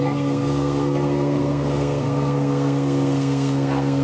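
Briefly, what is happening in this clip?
A small motorboat's engine running steadily at cruising speed.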